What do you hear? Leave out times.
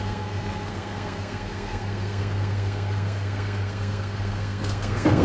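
Schindler passenger elevator travelling, with a steady low hum from the car and a few knocks and clunks along the way.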